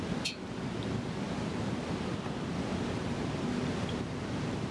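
Steady, loud rushing background noise, with a single light click about half a second in.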